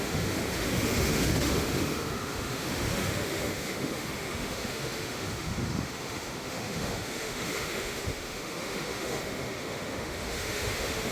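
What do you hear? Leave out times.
Small waves breaking and washing up on a sandy beach, with wind buffeting the microphone.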